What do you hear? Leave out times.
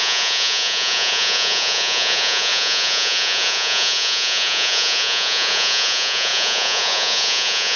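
Steam locomotive blowing off steam, a loud, steady hiss that holds unbroken.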